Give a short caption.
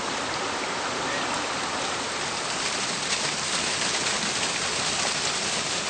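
Water of a rocky stream rushing and splashing over stones, a steady, even hiss.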